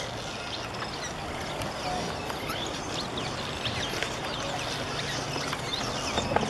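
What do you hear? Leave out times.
A large cliff swallow colony calling continuously: a dense chatter of many short overlapping calls.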